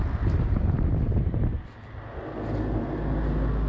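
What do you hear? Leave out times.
1993 Janitrol 3.5-ton heat pump outdoor unit running in cooling mode: the compressor and condenser fan run steadily, with a low hum and a rush of air.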